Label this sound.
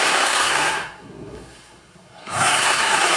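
sewing machine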